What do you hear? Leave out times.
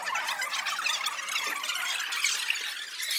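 Several young women's voices reciting different monologues all at once, overlapping into a high-pitched jumble with no single voice clear.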